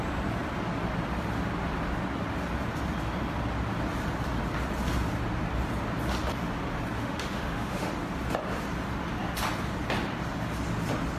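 Steady rumbling noise, like road traffic, runs throughout. Over it come several sharp slaps in the second half, about a second apart, from the partners' arms and palm strikes hitting in Wing Chun chi sau.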